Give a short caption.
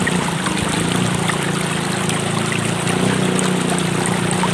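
River water running over stones in a shallow rocky stretch, a steady rush.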